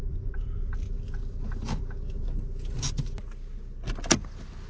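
An MPV's engine and tyres rumbling steadily as it is driven slowly into a parking spot, heard from inside the cabin, with a faint steady hum and scattered small rattles and clicks, the sharpest about three and four seconds in.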